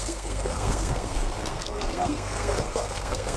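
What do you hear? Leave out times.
Icy lake water sloshing and trickling around people floating at the edge of a hole in the ice.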